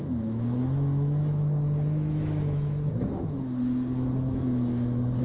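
Yamaha VX Deluxe jet ski engine running steadily at speed over ocean chop, with water rushing past. Its pitch drops briefly twice, near the start and a little past halfway, then settles back.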